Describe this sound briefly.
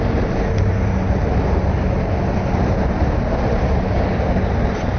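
The Corvette Z06's LS7 V8 idling steadily, a constant low rumble.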